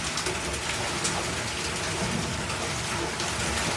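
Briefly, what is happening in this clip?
Water splashing and draining in a hatchery truck's stainless steel fish tank as a load of rainbow trout is flushed out through the release pipe, the fish thrashing in the falling water.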